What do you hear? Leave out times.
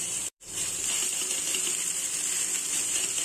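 Sago-and-potato roti dough sizzling steadily on a hot tava as it is patted flat and cooks.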